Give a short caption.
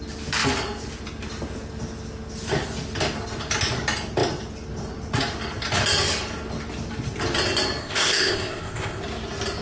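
Scattered clicks, knocks and short scrapes and rattles of a metal cart frame and its parts being handled and fitted together during assembly.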